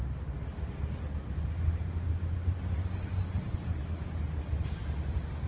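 Steady low rumble of city road traffic, with a large vehicle such as a bus or truck passing. A faint high whine rises slowly and falls away about four and a half seconds in.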